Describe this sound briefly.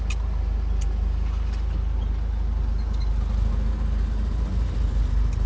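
Low rumble of a Volkswagen Golf's engine and road noise heard from inside the cabin as the car drives slowly, with a few faint clicks.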